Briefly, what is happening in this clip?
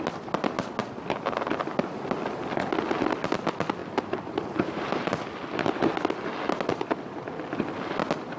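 Aerial fireworks display: a dense, irregular run of shell bursts and crackling reports.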